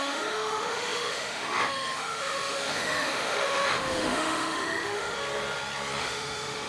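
Align T-Rex 700 nitro RC helicopter in flight: its glow engine and rotor head run at high speed. The engine pitch dips and rises again as it swoops past, about one and a half and three and a half seconds in.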